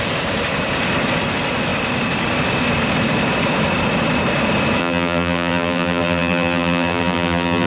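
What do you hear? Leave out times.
John Deere S660 STS combine's diesel engine running steadily, with a thin high-pitched whine held over the drone.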